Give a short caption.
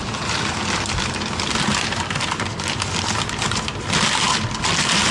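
Packing paper crumpling and rustling as hands dig through it in a plastic tote.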